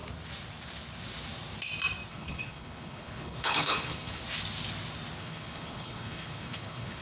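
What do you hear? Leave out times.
Metal spoon clinking against a stainless steel frying pan as oil is spooned and spread over a frying chapati.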